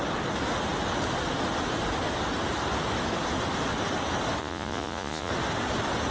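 Steady rushing of a muddy flash flood pouring across a road, an even, unbroken noise.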